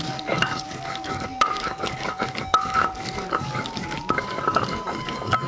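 Stone pestle scraping and knocking back and forth on a flat stone grinding slab, crushing shallots, garlic, turmeric and candlenuts into a wet spice paste. The strokes are rhythmic, about three a second.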